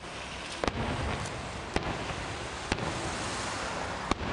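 Aerial fireworks shells bursting: five sharp bangs, roughly one a second, over a steady background noise.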